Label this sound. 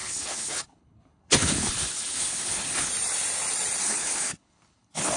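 spray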